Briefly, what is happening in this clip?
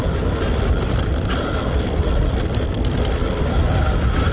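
Steady low rumble of wind and boat noise on open water.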